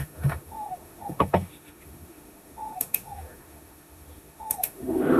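Scattered clicks of a computer mouse and keyboard picked up by a video-call microphone, with faint short chirps between them and a louder muffled noise near the end.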